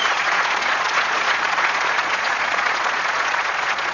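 Large crowd applauding steadily, a dense patter of many hands clapping that eases slightly near the end.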